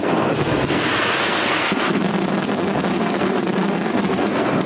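Aerial fireworks shells bursting in a dense, unbroken barrage of loud bangs and crackles.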